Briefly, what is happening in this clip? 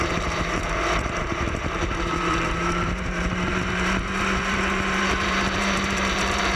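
Motorcycle engine running at road speed, heard from the bike itself over a steady rush of wind.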